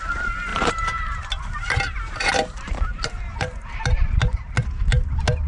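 Sharp knocks of a stone striking a hollow concrete block, a few at first and then a steady tapping about three times a second from about halfway in, as the block is tapped down into place.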